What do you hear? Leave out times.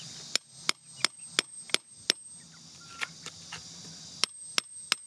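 A pointed metal digging tool striking hard, stony soil around a buried green crystal. It makes sharp knocks in two runs.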